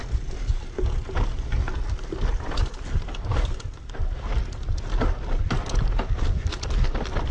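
Bicycle riding over a bumpy dirt trail strewn with pine needles and twigs: the tyres crunching and the bike rattling in quick, irregular clicks over a steady low rumble.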